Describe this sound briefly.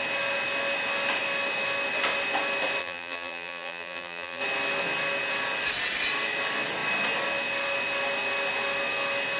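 Accu-Systems 2S CNC panel saw running steadily with its dust extraction: a constant machine noise with a few steady tones. Three short, louder bursts break in.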